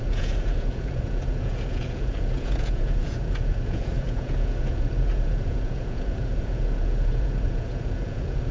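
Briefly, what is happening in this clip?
Steady low rumble of a car heard from inside its cabin, with a few faint brief rustles.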